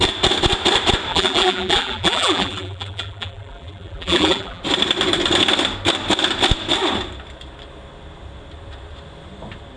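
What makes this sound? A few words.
air ratchet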